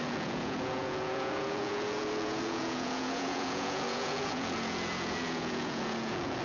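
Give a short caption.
Late model race car's V8 engine heard from inside the cockpit at racing speed: the engine note climbs steadily.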